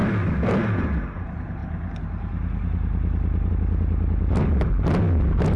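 2014 Yamaha YZF-R1's crossplane inline-four, breathing through an Akrapovic carbon muffler, blipped in quick throttle revs. It settles to a steady idle after about a second, then is revved again in rapid blips, about two a second, near the end.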